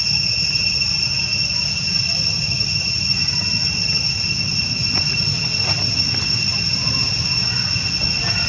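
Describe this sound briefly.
Insects droning in a steady, high-pitched, unbroken tone, with a low steady rumble underneath.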